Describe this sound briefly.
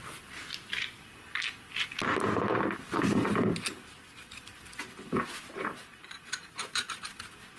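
Brass pipe fittings being handled, screwed together and set down on a wooden workbench: scattered metallic clinks and knocks.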